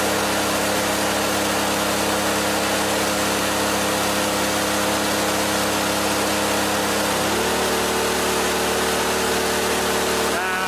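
Honda EU2200i inverter generator's engine running steadily under heavy load, with the rushing hiss of hair dryers. About seven seconds in, the engine's pitch steps up and holds there as more load is switched on, taking it to about 2480 watts.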